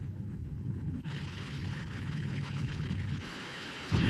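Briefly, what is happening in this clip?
Splashing, rushing floodwater noise as a car drives through deep standing water, throwing up spray.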